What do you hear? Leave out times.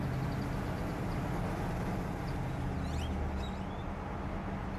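Inside the cabin of a 1975 Cadillac Sedan DeVille driving onto a freeway: the V8 engine's steady low drone under road and wind noise. The engine note shifts a few times as the car gathers speed.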